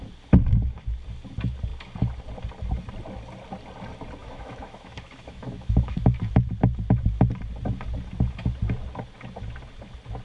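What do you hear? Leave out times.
Canoe pole knocking and scraping on river rocks and against the canoe while poling downstream through shallow rapids, over rushing river water and low thumps on the hull.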